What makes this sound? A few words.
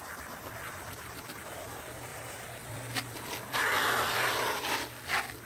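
hose spray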